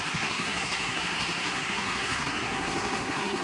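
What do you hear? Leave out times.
8 HP Honda single-cylinder gasoline engine running steadily under load from belt-driven alternators, fed gasoline and HHO gas together.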